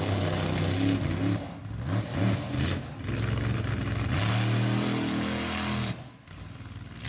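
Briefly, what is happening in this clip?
Monster truck engine revving hard, its pitch repeatedly climbing and falling as the truck accelerates, with several abrupt cuts in the sound.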